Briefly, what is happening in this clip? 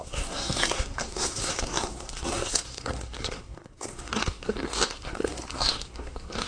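Close-miked chewing and crunching of boneless Korean fried chicken topped with shredded green onions, with repeated bites throughout.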